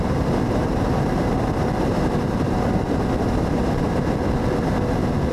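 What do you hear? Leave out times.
Motorcycle engine running at a steady cruising speed, its pitch nearly constant, under a heavy rush of wind and road noise.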